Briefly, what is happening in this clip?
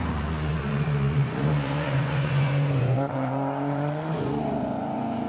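Several performance cars' engines accelerating hard one after another, the revs climbing and dropping at each gear change, with cars passing close by.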